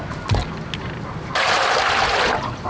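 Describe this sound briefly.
Water sloshing and splashing in a metal bowl as hands wash a raw beef heart and chunks of beef, with small wet clicks throughout and four louder splashes spread through the stretch.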